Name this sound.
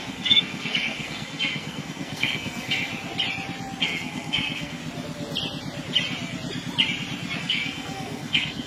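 bird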